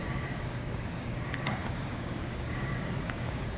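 Mexico City Metro train's undercarriage equipment running with a steady low rumble, with faint high tones coming and going and a few sharp clicks, the loudest about one and a half seconds in.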